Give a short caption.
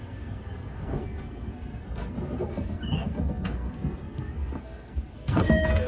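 Inside a 287 series electric limited-express train: a steady low rumble.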